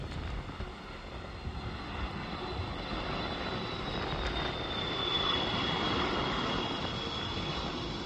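Korean Air Airbus A330-323 on final approach with gear down, its two Pratt & Whitney PW4000 jet engines making a rumble and a high whine. The sound grows steadily louder as the airliner nears, and the whine drops slightly in pitch around the middle.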